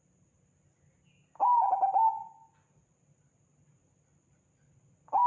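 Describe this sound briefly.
Zebra dove (perkutut) cooing.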